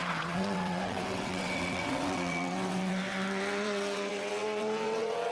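Rally car engine revving high through a hairpin. Its pitch dips and wavers as it goes through the bend, then climbs steadily for several seconds as it accelerates away.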